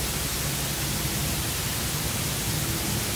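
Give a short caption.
Steady hiss of TV-style white-noise static with a faint low hum underneath.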